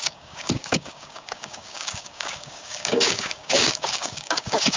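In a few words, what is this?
plastic sheeting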